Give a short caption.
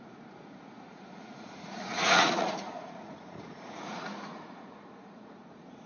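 Steady road and tyre noise heard from inside a moving car's cabin.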